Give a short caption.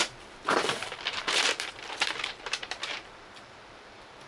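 Cloth and paper rubbed along the steel blade of a freshly whetstone-polished kitchen knife.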